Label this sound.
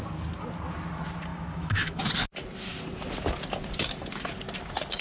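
climbing gear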